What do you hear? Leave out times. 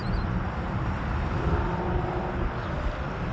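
Low, uneven outdoor rumble of wind buffeting the microphone and distant engine noise.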